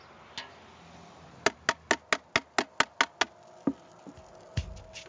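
Thermostat dial of an electric preserving cooker clicking through its notches as it is turned up to heat apple juice to 80 degrees: a quick, even run of about nine clicks. A knock and a dull thump follow near the end.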